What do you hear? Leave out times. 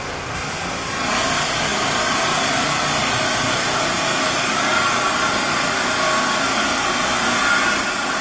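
GWR 2884 class 2-8-0 steam locomotive No. 3802 moving slowly with a steady hiss of escaping steam.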